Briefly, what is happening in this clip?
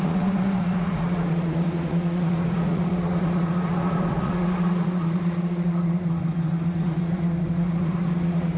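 FPV racing quadcopter's brushless motors and propellers whining steadily, the pitch drifting up and down a little with throttle, as heard by the onboard camera.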